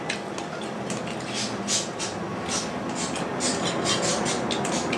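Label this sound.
eating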